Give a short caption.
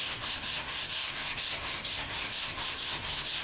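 Sandpaper on a hand pad rubbed over a wooden stool seat in rapid back-and-forth strokes, to sand off pencil lines.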